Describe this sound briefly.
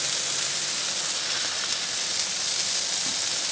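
Two ground-chuck burger patties sizzling steadily on a Blackstone flat-top griddle.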